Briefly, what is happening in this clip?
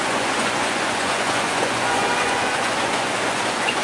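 Steady rain falling on an open yard.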